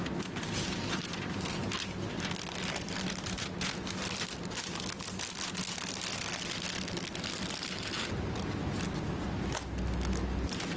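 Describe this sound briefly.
Continuous crackling sizzle of burger patties frying on a flat-top griddle, mixed with the rustle and crinkle of greaseproof wrapping paper as a burger is wrapped by hand, over a steady low hum.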